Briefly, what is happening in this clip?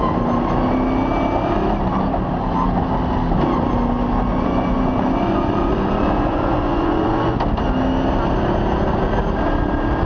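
Cross-country rally car's engine driven hard, its pitch repeatedly climbing and dropping back as it is revved through the gears, over a constant loud rush of drivetrain and road noise.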